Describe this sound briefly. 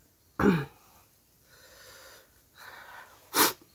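A woman's breath sounds while eating.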